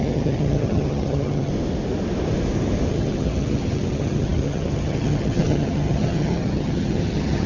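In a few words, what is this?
ocean waves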